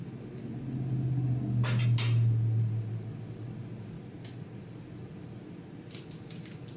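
Scissors snipping a plastic piping bag: two sharp snips about one and a half seconds in, over a low hum that swells for a few seconds and fades. Light clicks and crinkles of the plastic bag being handled follow near the end.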